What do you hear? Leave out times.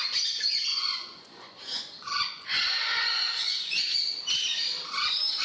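Parrots squawking and whistling in a near-continuous run of calls, with a few short gaps and some rising whistles.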